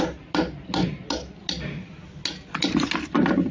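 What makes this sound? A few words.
hammer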